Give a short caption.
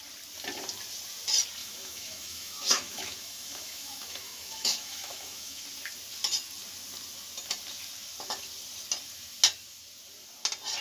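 Puris for panipuri deep-frying in hot oil in a steel kadai.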